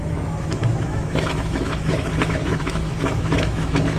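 Thick cracked-wheat porridge boiling in a pot, its bubbles popping in faint, irregular clicks that grow busier about one and a half seconds in.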